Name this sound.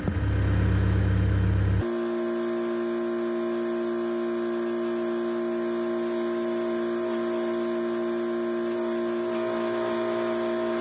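fuel pump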